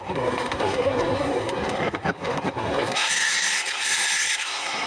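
Angle grinder running with a steady whine, then grinding hard into steel about three seconds in, a loud high hiss for a second and a half before easing back.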